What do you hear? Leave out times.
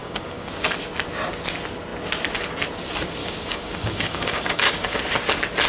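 A large sheet of origami paper being handled and folded on a table: irregular rustling and crinkling of the paper as it is turned and creased.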